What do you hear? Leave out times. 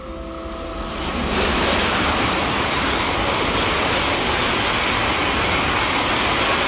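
ICE high-speed train running through the station at speed.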